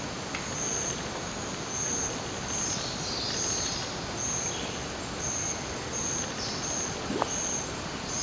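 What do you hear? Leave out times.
Rainforest insect chorus.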